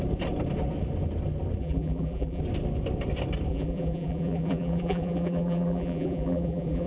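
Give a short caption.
Rally car engine running hard, heard from inside the caged cockpit, its revs rising and falling through gear changes. Gravel and stones clatter against the underbody throughout.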